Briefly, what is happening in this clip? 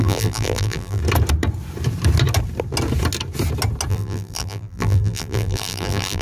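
Irregular metallic clicks and clinks of a hand wrench being worked on the brake booster's mounting nut behind the brake pedal, over a low, uneven rumble of the phone being handled.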